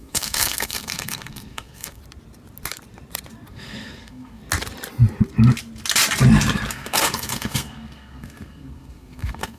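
A hockey card pack being torn open and its wrapper crinkled by hand, in several short bursts of tearing and rustling, the loudest about six to seven and a half seconds in.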